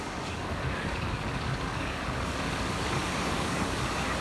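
Steady low rumble of wind buffeting the phone's microphone, over the wash of ocean surf.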